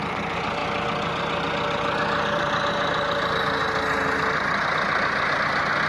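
Massey Ferguson 385 tractor's four-cylinder diesel engine running steadily, growing gradually louder toward the end.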